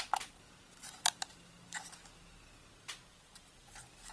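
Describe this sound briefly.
Unboxing handling noise.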